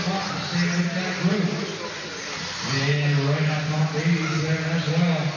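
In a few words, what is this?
announcer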